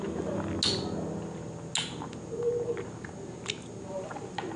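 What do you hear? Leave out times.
Mouth sounds of tasting a spirit: a few sharp wet lip smacks and tongue clicks.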